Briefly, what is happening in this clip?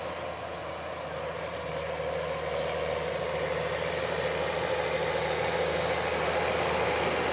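New Holland TG210 tractor's six-cylinder turbo diesel engine running steadily under load as it pulls a tillage tool through the soil.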